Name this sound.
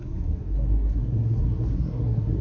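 car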